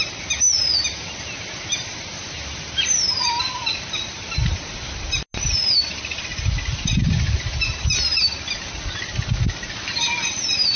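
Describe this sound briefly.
A bird calling repeatedly outdoors.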